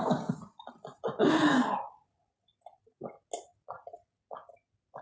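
A woman's laughter trailing off, then a string of short gulps and swallows, a few each second, as she drinks from a cup.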